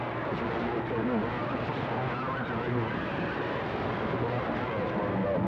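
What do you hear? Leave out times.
CB radio receiving on channel 6 (27.025 MHz).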